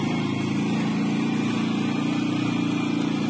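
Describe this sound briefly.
CFMoto CForce 600 ATV's single-cylinder four-stroke engine running steadily while the quad is ridden, heard close up from the rider's seat.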